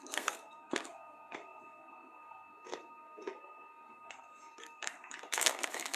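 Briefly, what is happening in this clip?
Crunching and chewing on Skor minis, small chocolate-covered candy pieces, as sharp crackly clicks.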